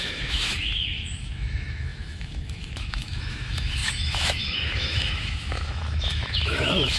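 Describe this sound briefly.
Footsteps and rustling in dry leaf litter and brush, with scattered crunches and handling noises as a downed wild turkey is reached and moved, over a steady low rumble.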